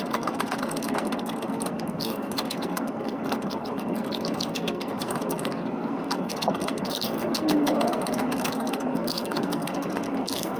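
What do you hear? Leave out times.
Crispy fried chicken being bitten and chewed: an irregular run of crackling crunches, with a few louder clusters of crunching.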